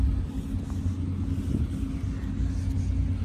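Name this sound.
vehicle engine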